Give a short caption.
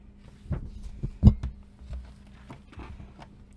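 Pages of a paperback coloring book being turned and smoothed flat by hand: soft paper rustles and light taps.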